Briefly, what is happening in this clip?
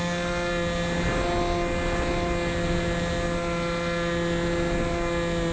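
Electric motor and propeller of a foam radio-controlled F-22 model jet, a steady whine heard close up from a camera on board, with wind rushing over the microphone.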